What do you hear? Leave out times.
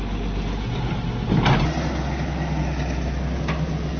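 Wheeled excavator's diesel engine running steadily, its note swelling at times under load.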